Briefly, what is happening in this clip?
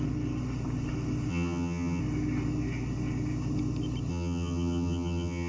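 Steady low hum of a running appliance in a small kitchen, with three light knocks.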